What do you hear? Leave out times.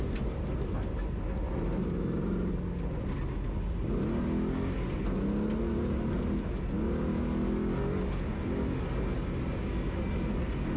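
Off-road competition 4x4's engine revving hard under acceleration, its pitch climbing and dropping again and again through the gear changes.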